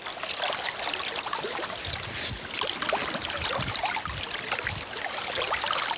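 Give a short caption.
A shallow river running over rocks, a steady rush of water with many small splashing and gurgling sounds.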